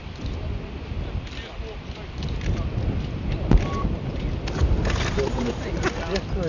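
Scattered sharp clicks and knocks, growing busier from about four and a half seconds in, with faint voices in the background.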